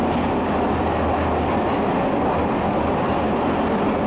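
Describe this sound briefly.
Kyiv metro train running at speed through a tunnel, heard from inside the passenger car as a loud, steady noise of wheels on rails with faint scattered clicks.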